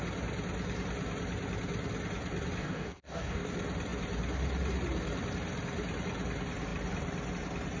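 Flatbed recovery truck's engine idling steadily with a low hum. The sound drops out for an instant just under three seconds in.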